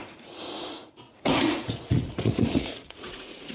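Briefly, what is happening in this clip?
Irregular knocks, thuds and clatter of hardwood floor boards being laid and worked into place, with several sharp bangs spread through.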